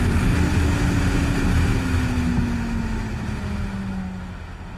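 Wind rush and the engine of a Honda CBR600RR inline-four motorcycle, heard from the rider's helmet, fading as the bike slows down. The engine note falls steadily for about four seconds and then settles low.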